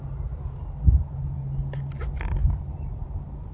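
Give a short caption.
Handling of a hardcover picture book: scattered light clicks and paper rustles.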